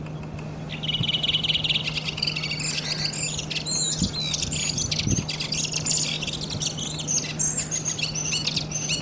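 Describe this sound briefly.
Redwing singing.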